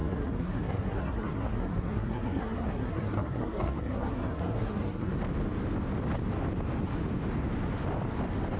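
Steady wind rush buffeting the microphone of a moving KTM Duke 200 motorcycle, with the bike's running engine and road noise beneath it.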